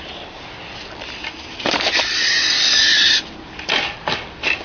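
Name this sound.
owl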